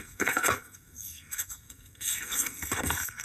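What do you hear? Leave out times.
Tarot cards handled and flipped one after another: card stock sliding and rubbing with soft swishes, broken by a few sharp snaps as cards are turned.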